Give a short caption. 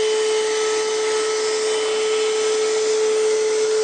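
Electric vacuum cleaner running with a steady motor whine.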